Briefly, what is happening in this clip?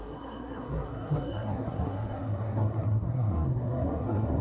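Electric tram running along its track, heard from inside the car.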